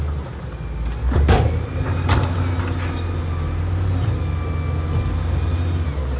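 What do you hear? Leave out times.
Diesel engine of a heavy earthmoving machine running steadily, with a few sharp knocks.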